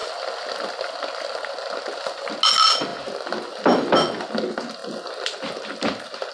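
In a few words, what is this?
frying eggs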